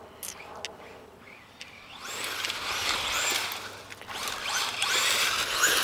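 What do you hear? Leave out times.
Electric motor of a Traxxas Slash 4x4 RC truck on a 3S LiPo whining up and down in pitch, with its tyres spraying gravel as it accelerates. It comes in two bursts.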